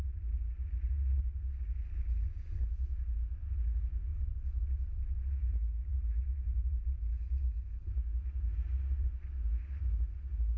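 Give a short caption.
Low, steady rumble of a car driving, picked up by a camera mounted on its bonnet.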